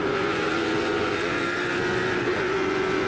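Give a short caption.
Motorcycle engine running hard while riding, its pitch rising and falling with the throttle and dipping several times, over a steady rush of noise.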